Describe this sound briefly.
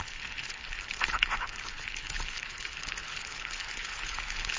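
Snowboard sliding over packed snow: a steady hiss from the base and edges.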